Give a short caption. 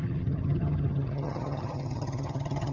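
Motorcycle engines running on the move, led by the low, steady beat of a Royal Enfield single-cylinder engine that swells and eases with the throttle.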